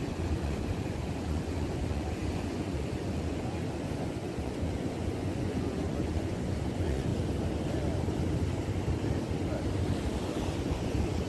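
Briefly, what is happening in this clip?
Ocean surf breaking and washing against rocks and a pier, a steady rushing rumble.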